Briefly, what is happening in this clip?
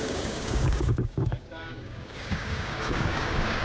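Indoor swimming pool hall ambience: a steady, echoing wash of water movement and distant voices.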